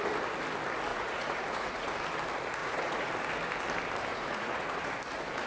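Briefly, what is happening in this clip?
An audience applauding, a dense, steady clatter of many hands clapping that holds at an even level.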